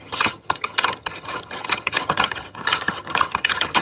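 Scissors cutting open a foil plastic blind-bag packet. The packaging crackles and crinkles in quick, irregular snips and rustles.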